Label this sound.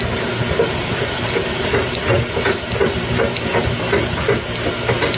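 push button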